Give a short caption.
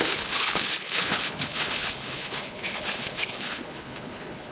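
Packaging being handled: plastic wrap crinkling, paper and cardboard rustling, and small knocks as hands dig through a cardboard shipping box and set its contents down.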